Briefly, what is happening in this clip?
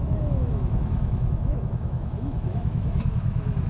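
Adventure motorcycle engine running steadily at road speed, heard through a helmet-mounted camera with a haze of wind noise.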